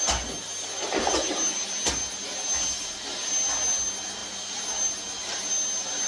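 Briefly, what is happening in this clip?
Canister vacuum cleaner running steadily, a constant drone of suction with a high-pitched motor whine.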